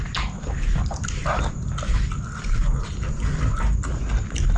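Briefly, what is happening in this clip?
Close-miked eating: wet chewing and lip-smacking of rice and curry, with fingers squishing and mixing rice on a banana leaf, in a dense run of irregular sharp smacks and clicks.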